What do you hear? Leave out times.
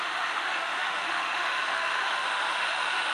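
Model railway diesel locomotives running on the layout's track: a steady mechanical whir and rattle of small motors, gears and wheels on rail.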